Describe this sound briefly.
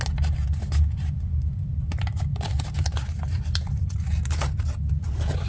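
Origami paper being pinched, creased and folded by hand: scattered crisp crinkles and small ticks of paper, with a steady low hum underneath.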